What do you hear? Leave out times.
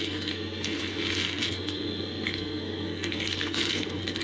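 Plastic packaging bags crinkling and rustling in short, scattered bursts as items are handled and unpacked, over a steady background hum.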